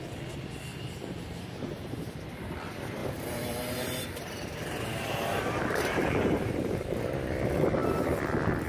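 Engines of kids' mini motocross bikes running on a dirt track, with a rider's engine growing louder over the second half as the bike comes closer.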